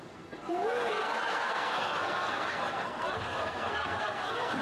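Studio audience laughing, breaking out suddenly about a second in and carrying on loudly.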